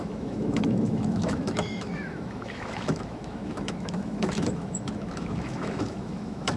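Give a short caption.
Small rowing boat being rowed: a steady rushing of water and air that swells and eases with the strokes. Several sharp knocks of the oars in the rowlocks are scattered through it.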